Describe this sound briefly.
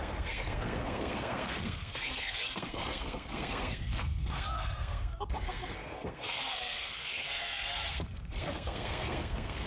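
Arrma Talion 6s RC car's stock BLX brushless motor whining in bursts that rise and fall as it is driven hard, with its tyres hissing and crunching over hard-pack dirt and gravel.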